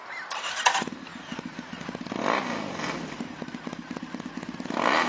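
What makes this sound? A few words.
motorcycle engine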